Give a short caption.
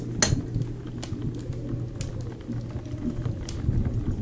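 A tobacco pipe being puffed while it is lit with a match.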